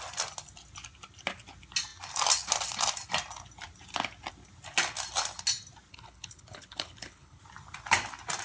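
American Eskimo dog eating dry kibble from a stainless steel bowl: irregular crunching and clinking of food against the metal bowl, the dog bolting it down rather than chewing.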